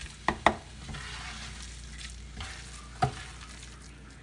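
Spatula stirring and scraping pre-boiled mung beans as they sauté in a stainless steel pot, over a soft sizzle. Sharp clacks of the spatula on the pot come twice in quick succession a little after half a second in and once more just after three seconds. This is the sautéing stage, before water is added.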